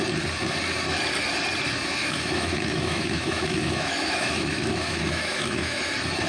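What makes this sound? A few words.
hand mixer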